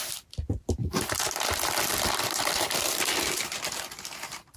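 Clear plastic packing bag crinkling as the figure's black plastic display base is pulled out of it: a few short rustles, then about three seconds of dense crinkling that stops shortly before the end.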